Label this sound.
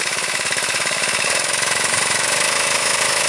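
water pump engine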